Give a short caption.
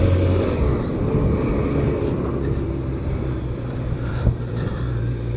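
BMW K1200RS motorcycle's inline-four engine running on the move.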